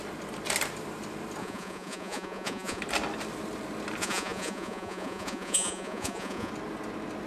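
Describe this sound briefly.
Bottom of a glass mason jar pressed down on soft roasted baby red potatoes on a foil-lined baking pan.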